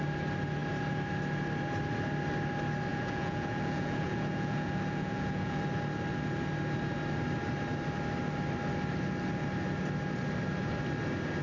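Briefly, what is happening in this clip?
Cabin noise of an Airbus A350-900 during the climb: a steady roar of its Rolls-Royce Trent XWB engines and rushing air, with a constant hum and whine that hold one pitch throughout.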